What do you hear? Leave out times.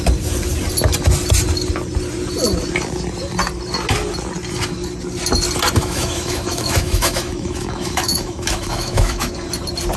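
Puppies wrestling in play: scattered scuffles, knocks and clicks, with the metal tags on a collar jingling.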